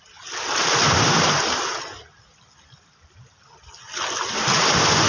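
Small sea waves washing in over the rocks twice, each wash swelling and fading away over about two seconds.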